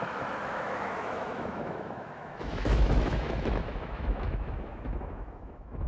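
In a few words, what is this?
thunderstorm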